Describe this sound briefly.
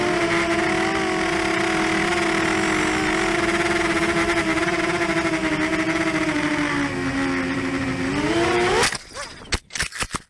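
Mini FPV quadcopter's four brushless motors (Lumenier FX-2206 2000kv) spinning Gemfan 5x3 propellers, a steady buzzing whine heard close up from the onboard camera, its pitch shifting with the throttle.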